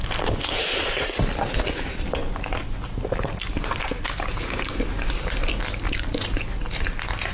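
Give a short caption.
Close-up eating sounds: biting and chewing a soft cream-filled cake, a steady run of short clicks and smacks.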